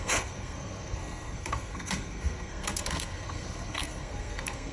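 Scattered small sharp clicks and taps of plastic and metal parts as a laptop's processor cooling fan is fitted into place on the motherboard, about eight in five seconds at an uneven pace.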